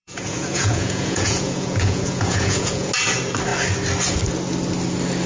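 Metal spoon stirring in a stainless steel saucepan, scraping and clinking against the pan in irregular strokes, with one louder clink about three seconds in. A faint steady hum runs underneath.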